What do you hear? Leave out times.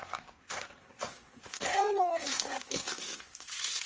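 Dry leaves crunching and shoes and hands scraping on rock as a child scrambles down a rocky slope, in a run of short rustles and crunches.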